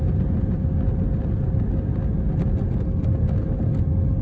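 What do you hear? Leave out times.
Airbus A321-232's IAE V2500 turbofans at takeoff thrust, heard from the cabin over the wing: a loud, steady roar and rumble with a steady whine above it, through the takeoff run and lift-off.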